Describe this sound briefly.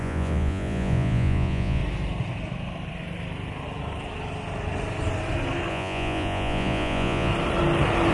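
Road traffic on wet asphalt: cars and motorcycles going by with engines running and tyres hissing on the wet road.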